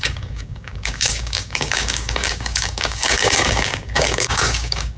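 Thin clear plastic sticker sleeve crinkling and rustling in the hands as it is opened and the die-cut stickers are pulled out, in irregular crackles that are loudest about three seconds in.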